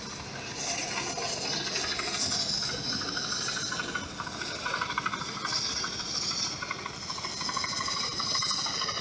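New Holland 8060 combine harvester on crawler tracks passing along a road. Its engine runs under a steady hiss, with a fast rattle from the running gear.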